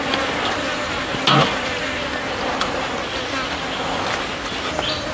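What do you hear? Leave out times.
Flying insects buzzing steadily.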